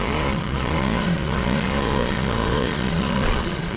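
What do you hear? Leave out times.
Dirt bike engine revving up and falling back again and again while it is ridden on its back wheel.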